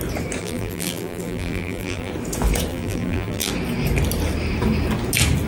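A person faintly chewing a bite of fried fish sandwich close to the microphone, with a couple of sharp mouth clicks in the second half.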